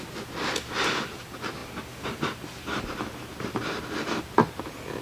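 Thick cardboard board-book pages being opened and pressed flat by gloved hands: a run of soft, irregular rustles and scrapes, with a sharper knock about four and a half seconds in.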